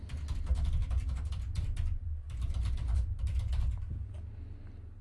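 Typing on a computer keyboard: a quick run of keystrokes that stops about four seconds in.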